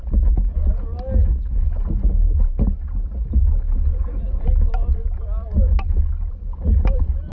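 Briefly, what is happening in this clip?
Outrigger canoe being paddled hard: loud wind rumble on the camera microphone, with irregular splashes and knocks of paddle strokes and water against the hull.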